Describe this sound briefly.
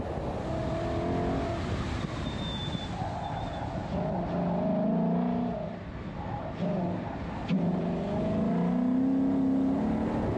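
2012 Ford Mustang's engine revving up and down again and again as the car is driven hard between cones.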